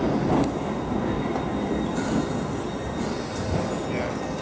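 London Underground D78 Stock District line train running into a station platform and past at close range: a steady rumble of wheels on rail with a few clicks over the rail joints and a faint wheel squeal.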